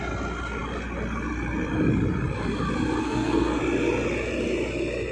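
Caterpillar 424B backhoe loader's diesel engine running steadily.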